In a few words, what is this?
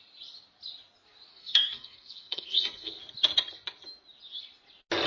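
lathe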